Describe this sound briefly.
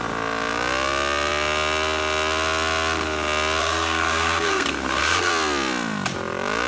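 Yamaha R3 parallel-twin exhaust through an aftermarket carbon slip-on muffler, blipped in quick repeated throttle stabs.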